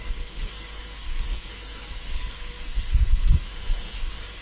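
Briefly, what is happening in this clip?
Computer mouse clicks scattered through, over a steady hiss and a faint electrical hum. A few dull low thumps come and go.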